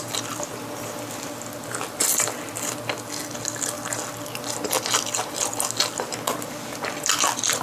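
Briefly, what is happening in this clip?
Close-up crunching, biting and chewing of Kyochon Red Combo glazed fried chicken, its crisp coated skin crackling between the teeth.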